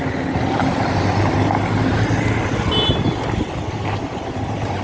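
Steady low hum of a running motor-vehicle engine over a noisy background, with a brief high tone about three seconds in.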